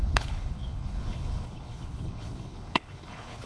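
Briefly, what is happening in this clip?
A softball smacking into a catcher's leather mitt again and again.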